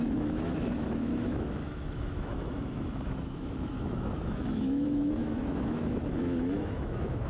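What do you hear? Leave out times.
A vehicle engine running under way.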